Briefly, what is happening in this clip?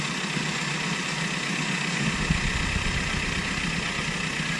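Off-road vehicle engine running under load as its wheel spins and churns in deep mud.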